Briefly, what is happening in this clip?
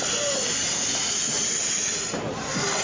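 GWR steam locomotive blowing off steam in a loud, steady hiss.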